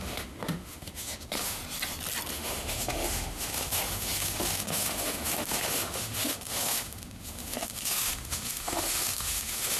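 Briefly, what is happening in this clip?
Plastic bubble wrap crinkling and rustling as it is handled and unwrapped, along with cardboard box flaps being opened and a paper leaflet handled, with scattered sharp taps and crackles.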